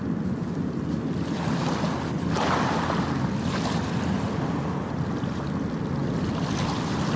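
Ocean waves on a beach: a steady surf, with one wave swelling up and washing in about two and a half seconds in and a smaller one near the end.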